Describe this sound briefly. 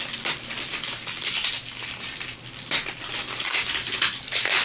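Crinkly packaging wrapper being torn open and handled.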